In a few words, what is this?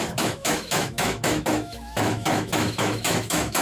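hammer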